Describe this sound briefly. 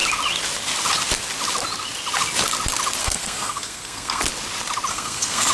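Jungle ambience: an animal call pulsing rapidly and continuously at a mid pitch, with the crackle of dry leaves and twigs under creeping footsteps and a few brief high bird chirps.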